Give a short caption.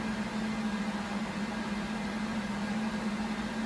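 Steady whir of cooling fans from a rack of running network gear and servers (a Cisco UCS 6296UP fabric interconnect and HP ProLiant DL380p servers), with a steady low hum running under it.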